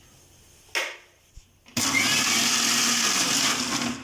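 Kitchen mixer grinder pulsed once for about two seconds, whirring a jar of thick milk cream (malai); it starts abruptly and winds down near the end. This first pulse whips the cream smooth before chilled water is added to churn out butter. A single click comes about a second in, before the motor starts.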